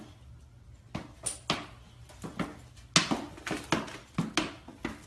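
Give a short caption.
A boxer dog in dog boots walking on a hardwood floor.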